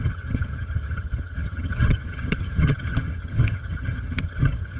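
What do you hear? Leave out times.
Mountain bike riding fast down a dirt trail: tyres rolling and rattling over rough ground, with frequent knocks from bumps and a steady high buzz. Wind rumbles on the microphone.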